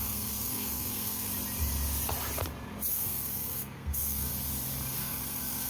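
Compressed-air paint spray gun hissing steadily as it sprays paint onto plastic motorcycle body panels. The trigger is let off briefly twice, about two and a half and three and a half seconds in.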